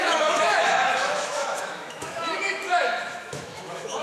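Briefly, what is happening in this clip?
Handball match sounds in a sports hall: the ball bouncing on the court floor amid voices shouting and calling, echoing around the hall.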